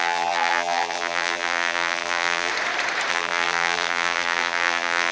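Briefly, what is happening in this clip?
Large football-stadium crowd applauding: a dense, steady clatter of many hands clapping.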